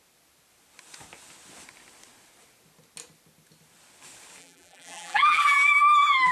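Soft rustling of bedding, a single click of a bedside lamp switch a little past two and a half seconds in, then a woman's loud, high-pitched scream held for about a second and a half, dropping in pitch as it ends.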